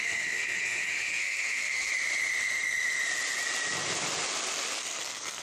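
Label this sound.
fireworks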